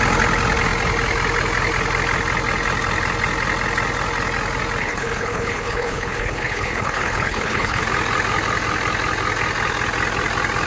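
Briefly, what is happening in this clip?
1993 Ford F-250's 7.3 L IDI V8 diesel idling steadily while still warming up after a cold start, running smoothly like a healthy engine.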